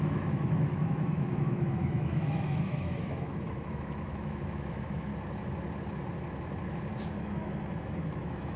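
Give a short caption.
Cummins ISL9 diesel engine of a NABI 40-SFW transit bus, heard from inside the cabin.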